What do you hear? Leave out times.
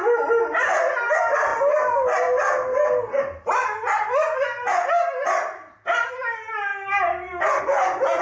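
Several Siberian huskies howling together in a chorus of long, overlapping howls.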